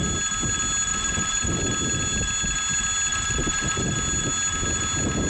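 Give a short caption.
RA2 diesel railcar running slowly toward a level crossing.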